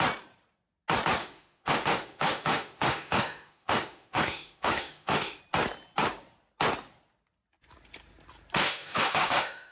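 Rapid semi-automatic fire from an AR-15-type rifle: a long string of sharp shots at about three a second. Firing pauses for nearly two seconds a little past the middle, then resumes at the same pace.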